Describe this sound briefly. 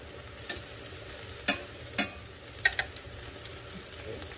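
A metal spoon clinking against a glass jar and a stainless steel frying pan as hot pepper paste is scooped out and dropped onto sliced eggplant. There are several sharp clinks.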